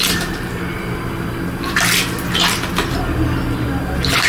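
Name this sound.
bathing bird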